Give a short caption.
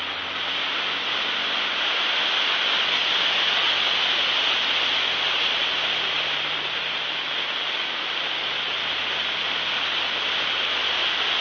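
A vehicle driving on the road: a steady rush of wind and road noise over a faint engine note that shifts in pitch.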